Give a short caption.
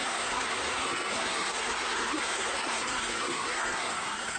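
Steady running water, like a waterfall spilling into a pool.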